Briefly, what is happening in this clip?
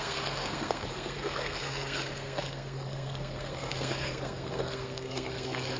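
Seawater sloshing and trickling around the rocks of a tide pool as a hand holds a fish in the water, with a faint low steady hum underneath.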